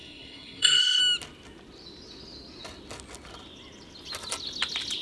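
Black woodpecker giving one long, even-pitched call about a second in, followed by a few faint taps and, near the end, a run of quick taps.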